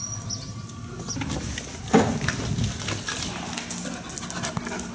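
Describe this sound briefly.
A dog's short vocal sounds.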